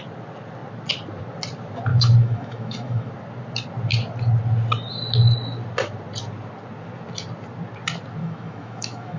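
Wet mouth clicks and lip smacks from people chewing rice and chicken curry eaten by hand, irregular, a couple a second, with a low hum rising a few times in the middle.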